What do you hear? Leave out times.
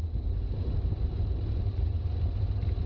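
Toyota HJ61 Land Cruiser's 12H-T turbo-diesel straight-six running steadily while driving, a deep continuous drone whose pitch shifts a little with the road. A faint thin high whine runs along with it.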